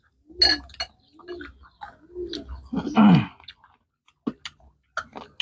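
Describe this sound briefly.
People eating a sour, spicy fruit salad: spoons click against a bowl.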